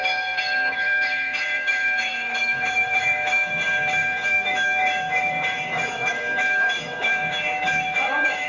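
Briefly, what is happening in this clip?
Temple bells ringing rapidly and continuously, their quick regular strokes blending into a steady, many-toned ringing.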